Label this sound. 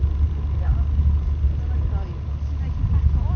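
wind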